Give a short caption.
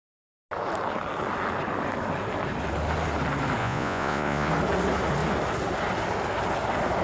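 Wind noise on the microphone over a steady low hum of vehicle engines running.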